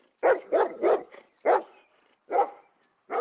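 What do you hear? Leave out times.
Rottweiler barking in rapid volleys of several barks each, separated by short pauses.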